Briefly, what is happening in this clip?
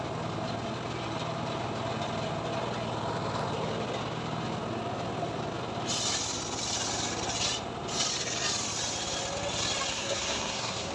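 Homemade circular saw bench ripping lengthwise through a leucaena (lamtoro) log. The blade cuts with a rough, rasping sound over a steady low hum from the machine.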